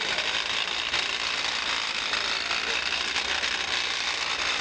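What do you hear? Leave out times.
Truck-mounted scale RC wood chipper running at speed, chewing wood and blowing chips out through its chute into a trailer, with a steady high whine over dense mechanical noise.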